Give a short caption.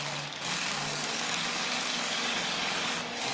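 Several demolition derby cars' engines running and revving as the cars push against one another in a tangle, their pitch rising and falling again and again over a dense engine-and-exhaust noise.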